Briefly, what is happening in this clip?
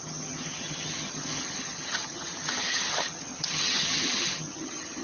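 A steady high-pitched hiss.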